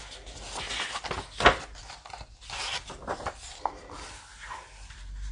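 Pages of a paperback picture book being turned and smoothed flat by hand: paper rustling and swishing, with one sharper crack a little under one and a half seconds in.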